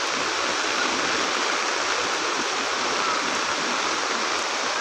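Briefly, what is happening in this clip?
Floodwater rushing down a street in heavy rain, with rain falling: a steady, unbroken rush of water.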